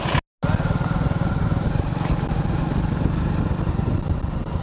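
A vehicle engine running steadily while driving along, a dense low pulsing drone. The sound cuts out completely for a moment just under half a second in.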